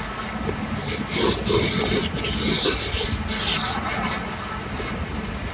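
A pencil sketching lightly on textured watercolour paper: faint scratching that comes and goes in short, irregular strokes.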